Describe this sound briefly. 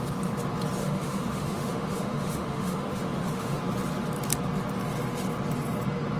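Cotton swab rubbing on a printed circuit board and the board being handled on the bench.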